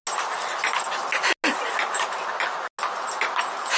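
Light, quick taps and clicks of a ping-pong ball bouncing on a table tennis table as dogs knock it about, over a steady hiss. The sound cuts out completely for a moment about every second and a half.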